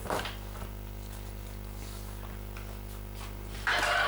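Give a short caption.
Scattered small clicks and knocks.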